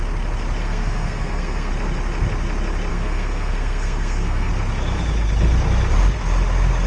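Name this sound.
car engine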